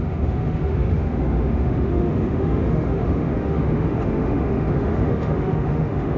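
Cabin noise of an Embraer E190 rolling out on the runway after touchdown, spoilers raised: a loud, steady rumble of engines and wheels, heaviest in the low end.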